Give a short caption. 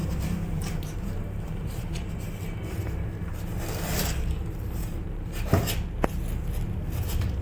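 Newborn kittens and their mother cat shifting and scrabbling on a cardboard box floor while nursing: soft rustling and scratching with scattered light clicks.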